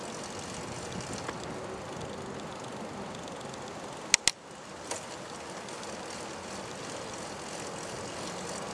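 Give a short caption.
Steady rushing noise of wind and rolling wheels from a slow ride.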